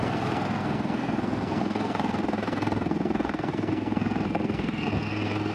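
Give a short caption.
HAL Light Combat Helicopter's twin turboshaft engines and rotors running on the ground: a loud, steady drone with a low hum and a high turbine whine.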